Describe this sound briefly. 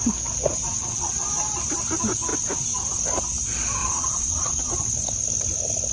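A small flock of hens clucking softly and intermittently while foraging, over a steady high-pitched insect drone.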